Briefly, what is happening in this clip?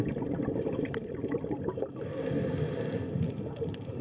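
Underwater rumble and gurgle of a scuba diver's breathing through a regulator.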